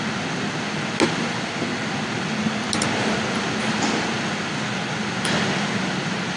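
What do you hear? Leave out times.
Scattered sharp single clicks of a computer mouse and keyboard over faint steady hiss.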